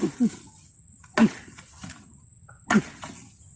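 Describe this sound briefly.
A machete chopping into a wooden pole.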